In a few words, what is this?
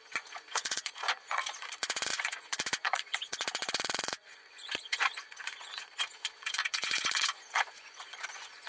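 ratchet wrench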